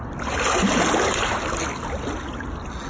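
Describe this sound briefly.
A large hooked wels catfish thrashing at the surface beside an inflatable boat.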